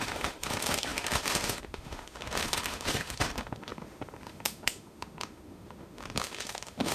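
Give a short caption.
Kitchen preparation sounds: packaging crinkling and tearing, with scattered clicks and knocks of things being handled and set down.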